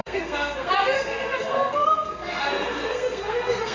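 Chatter of several voices in a large indoor room, after a sudden split-second dropout near the start where the video cuts.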